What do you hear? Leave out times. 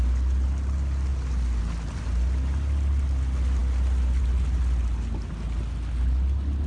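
A motorboat's engine running steadily under way, with water rushing past the hull. A heavy low rumble swells and dips throughout.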